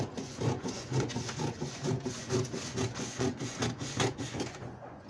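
Scissors cutting through pattern paper, a steady run of snips about two a second that fades about four and a half seconds in.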